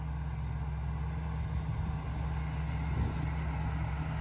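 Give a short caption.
Sugarcane train's diesel locomotive approaching with its engine running louder as it nears.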